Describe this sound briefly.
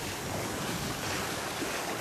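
Whitewater of a river-raft ride's rapids rushing steadily around the raft, with wind buffeting the microphone.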